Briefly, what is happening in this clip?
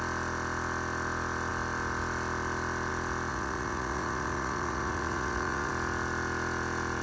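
Small portable piston air compressor running steadily with a constant mechanical hum, supplying a paint spray gun.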